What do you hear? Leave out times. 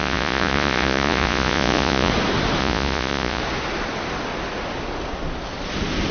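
Sea waves breaking and washing over a shingle beach, the surf rising and falling in slow surges, with wind rumbling on the microphone.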